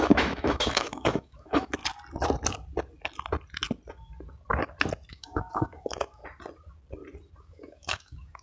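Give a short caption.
A person chewing food close to a clip-on microphone.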